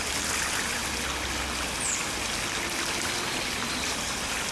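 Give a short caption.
Shallow stream running over a gravel bed, a steady rush of water.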